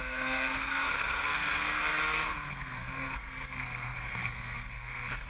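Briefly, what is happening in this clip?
A motorsport vehicle's engine runs hard without a break. Its pitch climbs and falls back again several times as it accelerates and eases off.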